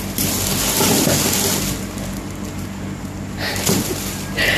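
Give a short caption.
Black plastic bag rustling and crinkling as it is pulled open and dogs push their noses into it.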